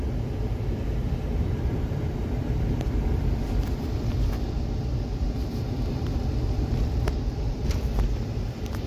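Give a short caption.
Jeep driving slowly over a snow-covered dirt road, heard from inside the cab: a steady low engine and tyre rumble.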